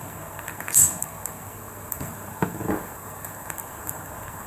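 K'nex plastic pieces being snapped together by hand: one sharp snap about half a second in, then a few faint clicks and rustles as the pieces are handled.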